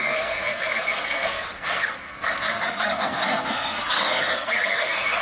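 RC car's 1250 kV sensored brushless motor and drivetrain whining as it drives, the pitch wavering up and down with the throttle and a few short louder surges, over the hiss of tyres on wet asphalt.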